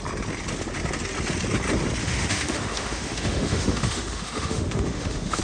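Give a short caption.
Loaded wire shopping carts rolling over paving stones.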